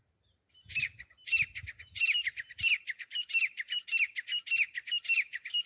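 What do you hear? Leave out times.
Grey francolin calling.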